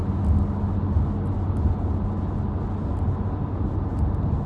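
Steady road and engine noise inside a moving car's cabin: an even low drone with a hum.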